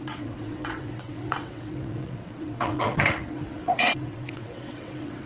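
A metal spoon scraping and tapping against a ceramic bowl and plate while chopped spring onions are spooned out, making a few scattered light clinks, over a steady low hum.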